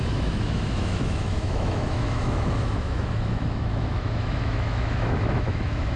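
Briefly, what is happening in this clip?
Honda Twister 250F single-cylinder motorcycle engine running under way, its note shifting a few times with changes of speed, with wind noise on the helmet microphone.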